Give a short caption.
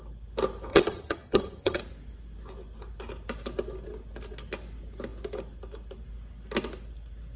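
Small clicks, taps and a brief scrape of metal parts being handled at a mini lathe's control panel as a replacement speed potentiometer is tightened in place.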